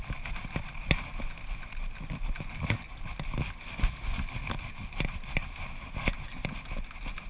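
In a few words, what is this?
metal lathe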